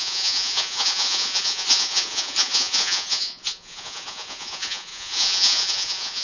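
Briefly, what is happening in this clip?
Metal bottle caps clattering and clinking against each other as a motorized LEGO Technic bulldozer grinds and pushes through a pile of them, with the small whir of its plastic gearing.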